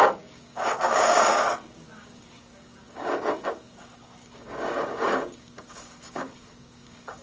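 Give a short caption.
Metal wheel-hub parts and a tapered roller bearing being handled, slid and set down on a wooden tabletop.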